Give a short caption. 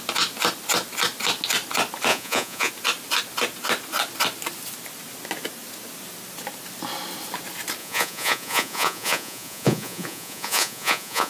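Fine-tip glue bottle dabbed along the edges of a cardstock tag.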